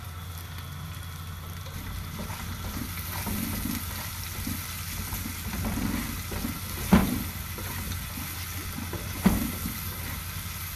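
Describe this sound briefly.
Chopped onion and crushed garlic sizzling in hot oil in a steel pot while being stirred.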